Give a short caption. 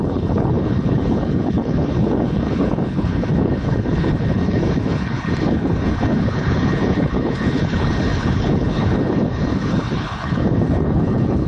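Twin rear-mounted jet engines of a small jet running on the runway.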